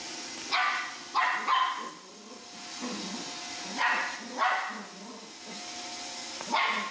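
Shetland sheepdog puppy barking at a running Roomba robot vacuum: six short, high barks in bunches a second or two apart. Under the barks runs the steady whir of the Roomba.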